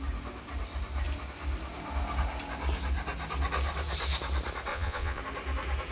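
Dogs panting with open mouths, quick and rhythmic.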